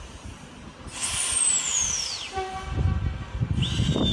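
Intercity V-set double-deck electric train at the platform: a high whistling tone slides steeply down in pitch about half a second in, a second whistling tone falls more gently near the end, and a low rumble builds from about two and a half seconds in.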